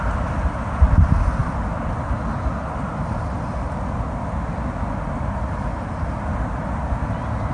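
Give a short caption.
Breeze buffeting the microphone by the lake as a steady low rumble.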